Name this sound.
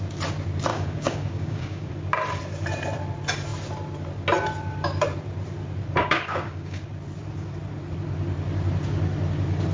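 knife chopping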